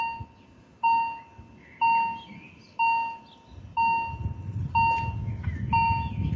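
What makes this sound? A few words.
crossing bell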